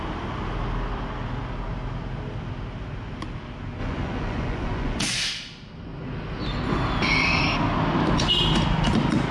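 FX Impact M3 PCP air rifle firing a slug once about four and a half seconds in: a sharp report with a brief trailing whoosh. A run of quick sharp clicks follows near the end, over a steady background rumble.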